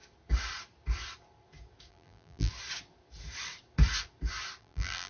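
Hands rubbing an adhesive silkscreen transfer stencil down onto a wood block, an irregular series of short rubbing strokes.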